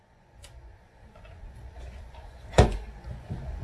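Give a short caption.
Handling noises from a wheelchair electric drive unit under repair.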